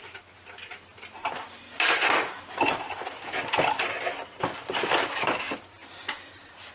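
Hard plastic model-kit parts on their sprues clattering and knocking inside a cardboard kit box as it is unpacked, with a sharper knock about two seconds in and lighter clicks and rustles of the box insert and bagged sprues after.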